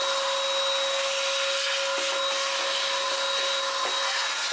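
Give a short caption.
Hericaine H11 cordless stick vacuum running with its crevice tool, a steady whine over an airy suction hiss.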